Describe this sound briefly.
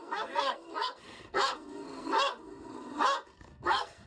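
Akbaş dogs in an aggressive clash.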